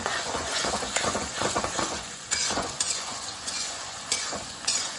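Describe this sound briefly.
Onion and capsicum frying in sauce in a wok, sizzling steadily while a metal spatula stirs and scrapes them, with irregular sharp clicks of the spatula striking the pan.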